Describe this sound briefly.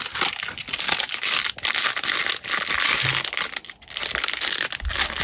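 Crinkling and tearing of a Sonny Angel blind-box figure's foil wrapper as it is pulled open by hand, in quick crackles with a couple of brief pauses.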